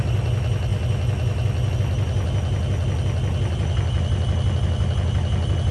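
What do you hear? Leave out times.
Beko washing machine spinning at high speed with an unbalanced load and its door open: a steady motor whine over a heavy rumble, with the drum rapidly banging against the side panels.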